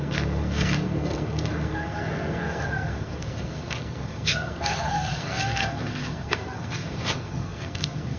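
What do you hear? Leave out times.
Steel putty knife scraping and clicking in short strokes as plastic car body filler is spread thinly over a wooden window frame. A rooster crows in the background several times.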